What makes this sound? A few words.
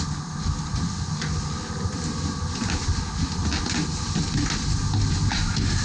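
door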